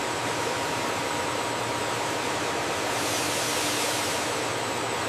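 Steady industrial machinery noise from a rubber processing line: an even hiss spread across the range, with a low hum and a couple of faint, thin steady tones, holding at one level throughout.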